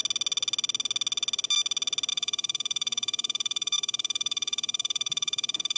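SOEKS radiation dosimeter sounding its high-radiation alarm, a rapid, evenly pulsed high-pitched beeping that breaks off briefly near the end. The alarm is set off by a uranium-glazed China Red Fiesta Ware bowl reading about 64 microsieverts per hour.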